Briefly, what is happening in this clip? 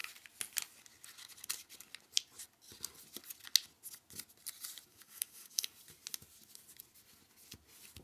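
Origami paper being folded and creased by hand.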